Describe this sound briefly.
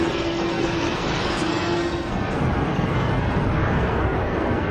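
Boeing 737 jet engines: first a steady whine over a hiss from a 737 rolling on a wet runway.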